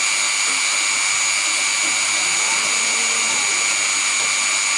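Dremel rotary tool spinning a 60° V-bit at 15,000 RPM, thread-milling aluminum on a lathe under MQL lubrication: a steady high-pitched whine over a hiss, cutting in abruptly at the start.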